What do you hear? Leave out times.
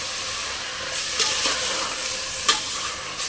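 Mutton pieces and ground masala paste sizzling in oil in a stainless steel pressure cooker while a metal spoon stirs them, with a few sharp scrapes and knocks of the spoon against the pot.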